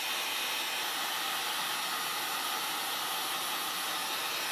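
Heat gun blowing steadily, a constant rush of air, as it shrinks thin heat shrink tubing onto the tip of a pole.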